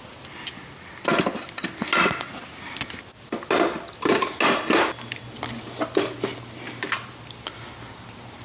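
Metal clinking and knocking as a differential assembly is lowered by hand into an open manual transmission case and seated: a string of irregular sharp clinks, heaviest in the middle, that stops well before the end.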